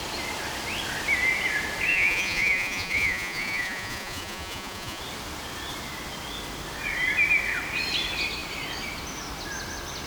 Beselich Niedertiefenbach, Ton - evening ambience
place revisited, warm summer evening
(Sony PCM D50, internal mics)
Germany